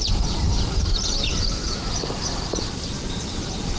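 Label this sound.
ambience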